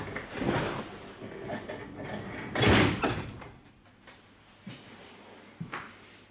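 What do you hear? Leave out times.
Doors of an ED2T/ER2T electric commuter train car being opened and shut as someone passes from the vestibule into the passenger car.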